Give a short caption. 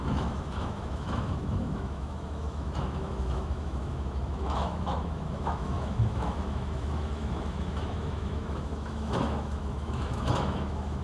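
Diesel engines of two crawler excavators, a Zoomlion among them, running steadily under load.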